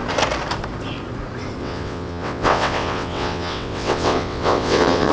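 Clear plastic blister tray crinkling and clicking as it is handled and lifted out of a cardboard box, in several bursts of crackles, the busiest near the end.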